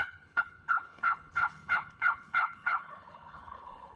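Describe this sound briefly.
Turkey calling.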